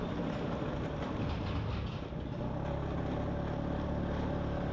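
LML NV scooter's two-stroke engine running while riding a rough dirt road, with heavy wind and road noise on the microphone. About two and a half seconds in, the engine note settles and steadies.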